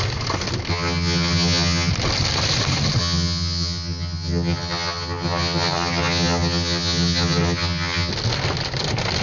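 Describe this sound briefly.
Heavy rain pattering on a car's roof and windows, heard from inside the cabin, with a steady low rumble underneath.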